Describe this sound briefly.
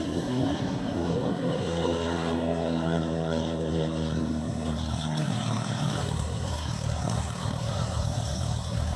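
Small propeller airplane passing low over the runway.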